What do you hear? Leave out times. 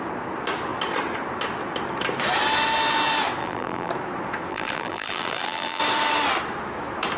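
Cordless drill/driver backing out the Phillips screws that hold a factory car radio in its bracket.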